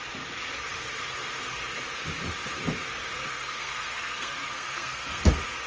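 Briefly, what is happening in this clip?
Chicken drumsticks with onions and green bell peppers sizzling steadily in a frying pan while they are turned with silicone-tipped tongs. A few knocks of the tongs against the pan come through.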